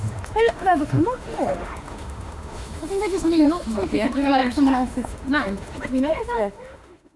Efford Walk One: Abandonded land owned by the Showmans Guild - Abandonded land owned by the Showmans Guild